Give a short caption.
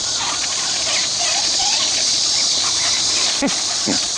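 Beagle barking in short bursts.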